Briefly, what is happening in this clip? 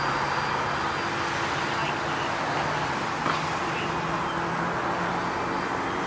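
Electric motor and propeller of a Durafly T-28 V2 radio-control plane whining in flight, the pitch wavering slowly up and down as it flies around.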